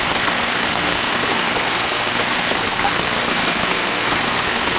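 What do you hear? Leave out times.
Steady, even hiss with a thin high whine and a faint low hum, unchanging throughout, with no distinct events.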